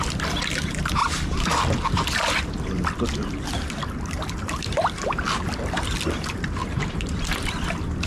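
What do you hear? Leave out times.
Water sloshing and trickling against a fishing boat's hull, with scattered short knocks and clicks and a low steady hum underneath.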